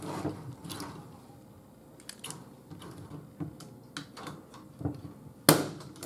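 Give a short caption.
Manual staple gun driving staples through chicken wire into a wooden shelf frame.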